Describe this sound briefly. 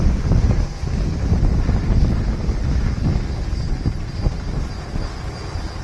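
Helicopter taking off and climbing away.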